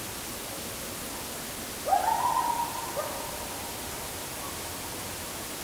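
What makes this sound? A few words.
animal call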